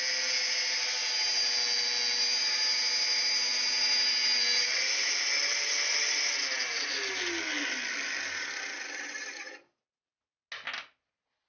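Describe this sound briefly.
Metabo angle grinder with a cut-off disc starting up and cutting through square steel tubing. It runs steadily.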